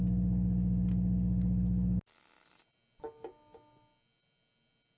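Steady low drone of the fishing boat's engine, cut off abruptly about two seconds in. A logo sting follows: a short whoosh, then a few chiming notes that fade away.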